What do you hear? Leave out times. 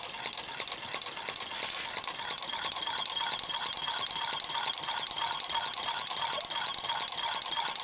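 Homemade tin-can Stirling engine running, heated by tea lights and cooled by water in its top can.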